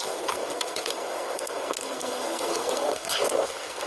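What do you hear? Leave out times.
Irregular small clicks, knocks and scrapes from hand work with concrete landscape blocks and tools in loose dirt, with a few sharper clacks.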